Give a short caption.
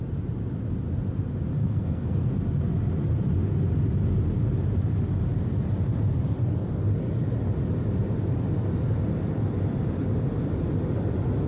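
Onboard blower dryers of a Mark VII AquaJet GT-500 rollover car wash, heard from inside the car as a loud, steady, low rush. It grows steadily louder as the dryer gantry moves over the car.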